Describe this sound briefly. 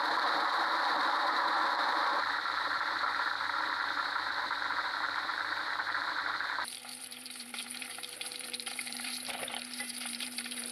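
Whole gourami deep-frying in hot oil in a wok.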